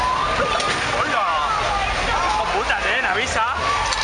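Bumper-car riders shouting with voices that glide up and down: one long held shout near the start, then many short ones. Under them runs a steady low rumble.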